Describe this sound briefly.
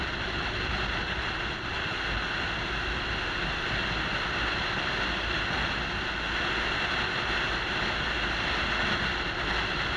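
Steady rush of wind and tyre noise from a car driving at highway speed, as heard by a camera mounted on the car's roof.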